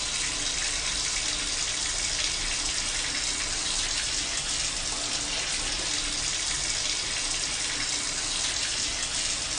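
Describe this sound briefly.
Water running steadily from a bathroom tap, an unbroken rushing that does not change.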